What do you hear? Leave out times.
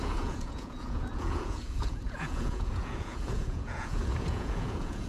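Mountain bike ridden fast down a rough enduro trail: a continuous rumble of tyres and bumps with the bike clattering and rattling, and a few sharp knocks.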